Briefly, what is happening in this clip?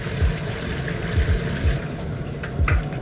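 Chicken tenders frying in hot oil at 165 °C.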